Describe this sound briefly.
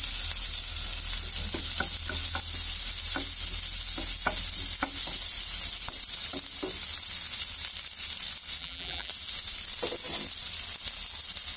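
Sliced onions and green chillies sizzling steadily in hot oil in a non-stick pan, with scattered light taps and scrapes of a wooden spatula as they are stirred.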